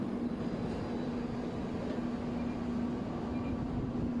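Scania K230UB city bus's five-cylinder diesel idling at the berth, a steady engine drone with a constant hum.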